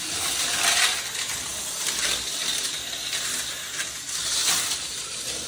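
TYCO HO-scale slot cars running laps on the plastic track: small electric motors buzzing and rattling along the slots, getting louder twice as cars come by.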